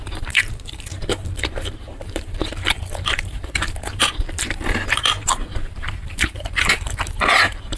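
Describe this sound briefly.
Close-miked chewing and wet mouth sounds of a person eating stir-fried seafood flat rice noodles (kwetiau), with many small clicks and a few louder crunches scattered through, over a faint low hum.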